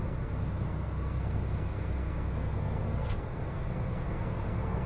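Yanmar EX38 boat's diesel engine running steadily under way: a low drone with a steady rushing hiss of water and wind over it.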